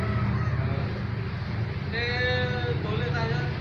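A steady low hum, with faint voice-like sounds and one drawn-out, high-pitched call about two seconds in.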